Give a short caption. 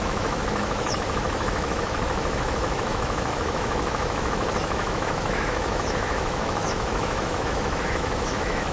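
Bar-headed geese calling faintly over a steady background hiss.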